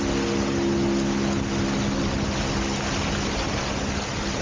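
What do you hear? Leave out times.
Wind buffeting the camera microphone and water rushing past the hulls of a Hobie Tiger F18 catamaran under sail.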